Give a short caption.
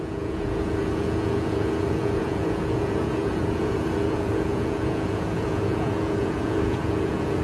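Steady roar of a foundry cupola furnace and its air blower, a constant hum with a few held tones, while molten iron is tapped into a ladle. A few sharp metal knocks stand out now and then.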